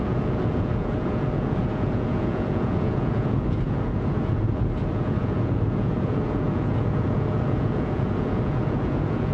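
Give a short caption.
Car driving at a steady speed, heard from inside the cabin: a continuous mix of engine drone and tyre noise on the road, with a faint steady hum.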